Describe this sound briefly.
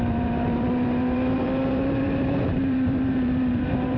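MV Agusta Brutale motorcycle engine through a Termignoni aftermarket exhaust, heard close to the silencer while riding. The exhaust note wavers up and down with the throttle.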